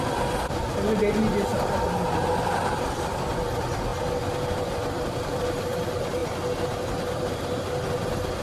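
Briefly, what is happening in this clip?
Steady background hum with one constant tone running through it, under faint voices.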